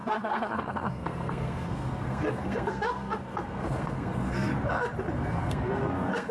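Scattered snickers and chuckles of people laughing under their breath, over a steady low hum.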